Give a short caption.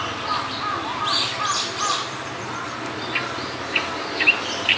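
Several birds chirping and singing.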